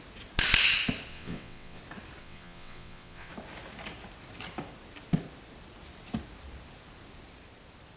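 Dog-training clicker clicking twice, about half a second in and near the end, each click marking a behaviour with the puppy's feet on the platform that earns a treat. Between the clicks come light taps and knocks, as of puppy paws on the cardboard box.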